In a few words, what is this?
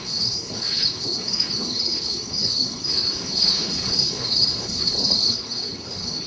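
cricket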